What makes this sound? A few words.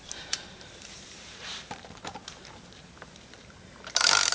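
ratchet wrench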